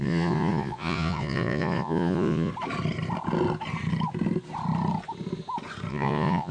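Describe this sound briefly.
Three animal sounds in turn.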